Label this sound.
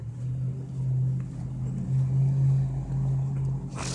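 machine hum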